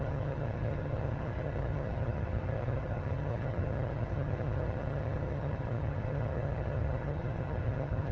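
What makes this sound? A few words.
lathe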